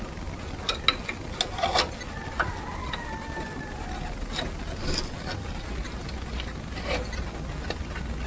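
Scattered light metallic clicks and taps of a hand tool working at a car's front brake caliper. A faint thin squeak comes from about one and a half to three and a half seconds in.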